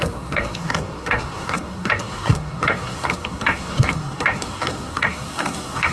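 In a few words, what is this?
floor jack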